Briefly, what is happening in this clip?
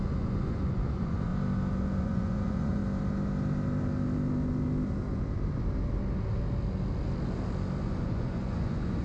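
Kawasaki Z650's parallel-twin engine running under way on a motorcycle, its note shifting up and down a few times with throttle and gear changes, over a steady rush of wind and road noise.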